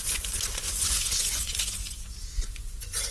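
Lumps of charcoal dropped by hand into a perforated stainless-steel charcoal basket, making a quick series of sharp clinks against the metal and against each other.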